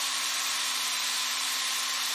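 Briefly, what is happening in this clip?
Milwaukee half-inch cordless hammer drill running steadily as its bit grinds into a concrete block.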